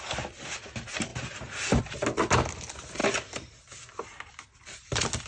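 Paper craft supplies and their packaging being handled on a table: scattered rustling and light clicks, with two sharp knocks a little after one and a half seconds in and a longer rustle near the end.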